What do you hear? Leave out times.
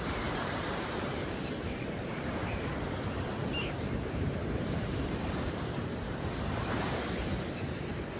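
Surf breaking and washing up the beach in repeated swells, with wind buffeting the microphone.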